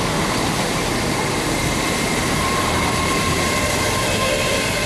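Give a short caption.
ScotRail Class 385 electric multiple unit pulling away and running past, its traction motors whining in several rising tones as it accelerates.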